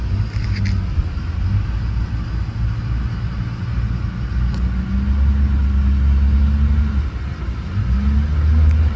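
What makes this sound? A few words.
vehicle engine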